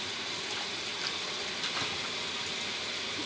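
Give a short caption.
Kitchen tap running steadily, water splashing into a bowl in a stainless steel sink, with a few sharp clinks of dishes being handled by a raccoon.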